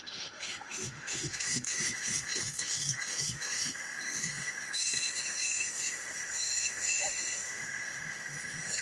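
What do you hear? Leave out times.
Wood lathe spinning a wooden blank under a hand-held chisel: a rattling, scraping cut over a steady high whine.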